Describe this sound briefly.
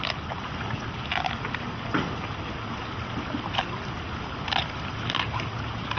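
Tigers eating raw meat and licking: a handful of short, sharp mouth clicks and smacks scattered over a steady low, wind-like background noise.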